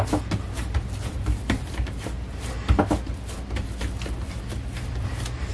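Hands pressing and patting a large piece of soft bread dough flat on a silicone pastry mat: soft, irregular pats, one a little louder about two and a half seconds in, over a faint steady low hum.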